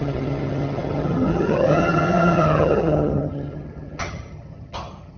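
DCM3 diamond cut wheel lathe finishing its shadow-cut pass: steady machine running noise with a motor whine that rises, holds and falls as the tool carriage moves, then the machine stops about three seconds in, followed by two sharp clicks.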